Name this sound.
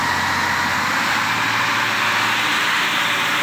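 truck engine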